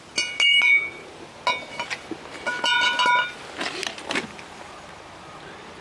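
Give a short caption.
Metal turbo intake horns, a new welded aftermarket one and the stock LB7 Duramax one, knocking against each other as they are handled: several sharp clinks, each ringing briefly with a metallic tone.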